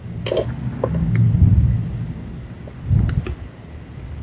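A cricket trilling steadily in a fine, even pulse throughout, with a few light clicks and knocks from the plastic LED bulb housing being handled.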